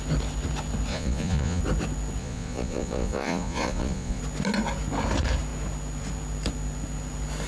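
Knife and fingers working a large pizza in an aluminium baking tray: faint scraping, rubbing and tearing, with a couple of sharp clicks a little past halfway and near the end.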